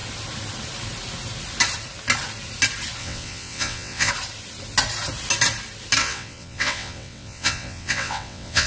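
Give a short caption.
Squid and celery sizzling in a hot stainless steel wok.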